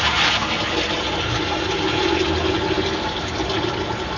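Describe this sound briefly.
Hot sparge water poured from a stainless steel pot into the Grainfather's grain basket.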